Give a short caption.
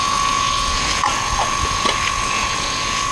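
A few sharp knocks of a stainless kettle and mugs being set down and handled on a wooden picnic table.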